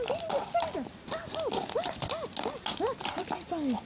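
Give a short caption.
A child's voice making wordless squeals and wails that rise and fall, with sharp clicks and knocks of toys being handled.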